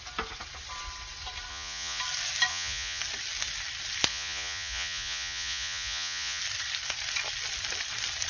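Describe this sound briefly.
Chopped peppers and onions sizzling on a round griddle pan over a portable butane gas stove, stirred with wooden spoons, with a few sharp knocks of spoon on pan.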